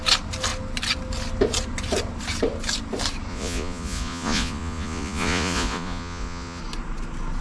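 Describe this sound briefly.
Steel tuck-pointing tool and trowel scraping mortar into the joints of a concrete block wall.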